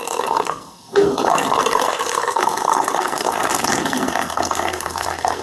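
Hot coffee pouring in a thin stream from a push-button thermal carafe into a glass mug, splashing as the mug fills. The pour stops for a moment about half a second in, then runs on steadily.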